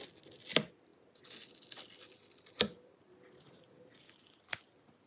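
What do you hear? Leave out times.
Adhesive metallized film cover being peeled off a laptop's memory bay: scattered clicks and short crackling, tearing sounds as the sticky sheet lifts.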